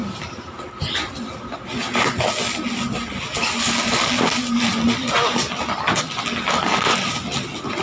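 Plastic packaging wrap rustling and crinkling as it is pulled and torn open by hand, with a few sharper crackles, the loudest near the end.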